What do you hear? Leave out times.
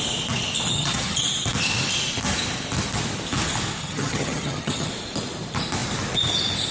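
Several basketballs bouncing on a hardwood gym floor as players dribble, an irregular patter of thuds, with occasional short high squeaks.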